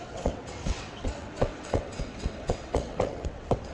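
Large kitchen knife chopping cooked beef on a plastic cutting board: sharp knocks of the blade hitting the board, about three a second in an uneven rhythm.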